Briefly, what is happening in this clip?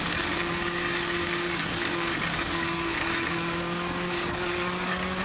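Open-cockpit sports racing car's engine heard from the cockpit under heavy wind rush.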